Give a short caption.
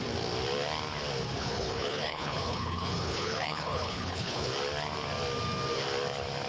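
Small motorcycle engine revving hard and continuously as it circles inside a steel-mesh Globe of Death.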